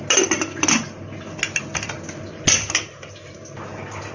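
Aluminium Pigeon pressure cooker lid being fitted and closed on the pot: a string of metal clinks and knocks, the sharpest about two and a half seconds in.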